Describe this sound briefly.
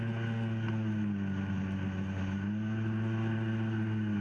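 Two-stroke Sea-Doo personal watercraft engine running at speed, heard from on board over a rush of wind and water spray.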